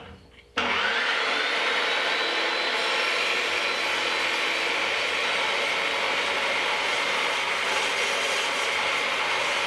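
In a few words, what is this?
chop saw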